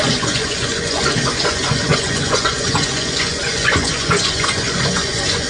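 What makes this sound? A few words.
water tap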